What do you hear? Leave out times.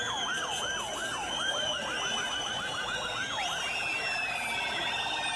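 A warbling siren.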